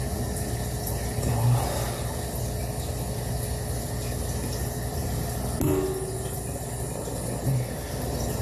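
MAP gas torch flame running steadily, a low rumble with an even hiss, as it heats gold in a crucible. About five and a half seconds in comes a single sharp clink that rings briefly.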